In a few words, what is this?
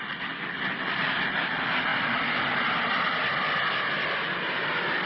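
steam locomotive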